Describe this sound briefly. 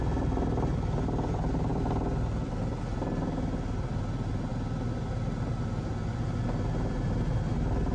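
Helicopter turbine engine and rotors heard from inside the cabin: a steady, loud drone with faint high whines above it, as the helicopter descends and settles onto the helipad.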